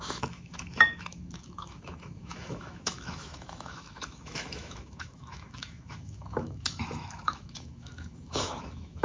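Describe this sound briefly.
Close-up chewing of a person eating chicken and mustard greens in coconut-milk sauce with her fingers: short clicks and mouth sounds at an irregular pace.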